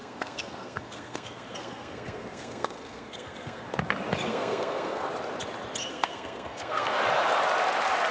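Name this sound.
tennis match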